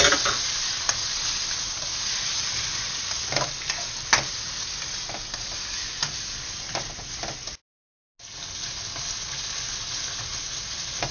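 Chopped garlic sizzling in hot oil in a wok while it is stir-fried with a spatula, with a few sharp taps and scrapes of the spatula against the pan. It is frying until fragrant and turning golden. The hiss is loudest at the start, eases slightly, and cuts out completely for about half a second about two-thirds of the way in.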